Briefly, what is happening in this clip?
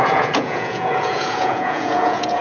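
Clicks, knocks and scrapes of a Fiat 500's plastic dashboard being worked loose and eased out of the car.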